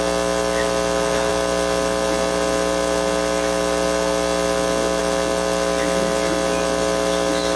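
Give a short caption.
Steady electrical mains hum with many evenly spaced overtones, unchanging, over faint background hiss.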